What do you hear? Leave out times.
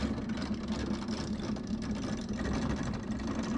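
Drill press running, a large boring bit cutting a hole into a round jatoba mallet head clamped in a vise. A steady motor hum sits under the cutting noise, and the cutting noise shifts several times as the bit works.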